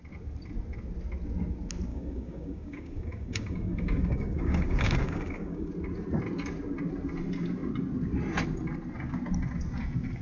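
Steady low rumble of a car on the move, heard from inside the cabin, with a few short knocks and clicks along the way.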